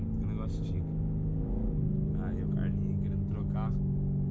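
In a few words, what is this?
car engine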